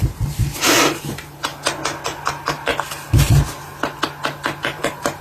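Scissors snipping through a sheet of designer paper, a run of short sharp clicks about five a second, after a rustle of the paper being handled.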